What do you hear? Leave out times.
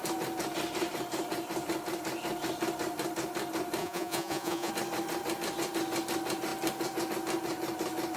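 YOKO portable computerized embroidery machine running and stitching out a design: a rapid even needle rhythm over a steady motor hum.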